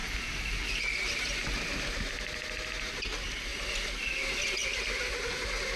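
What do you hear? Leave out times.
Electric indoor go-kart running at speed: its motor whine rises in pitch again and again as it accelerates out of each turn, with tyres squealing through the corners.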